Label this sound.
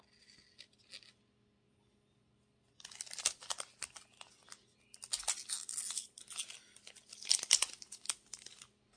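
foil wrapper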